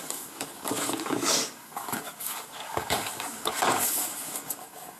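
Paper and book handling: pages rustling and hands sliding over paper, with a sharp tap about four seconds in.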